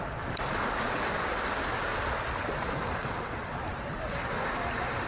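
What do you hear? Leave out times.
Small waves washing up onto a sandy beach, with wind on the microphone.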